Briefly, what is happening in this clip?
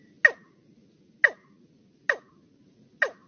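Watercock (Gallicrex cinerea) calling.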